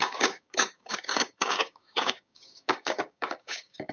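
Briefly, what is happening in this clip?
Plastic miniature bases and figures clicking and scraping against each other and the plastic deck box as they are tucked in by hand: a run of small, irregular clicks.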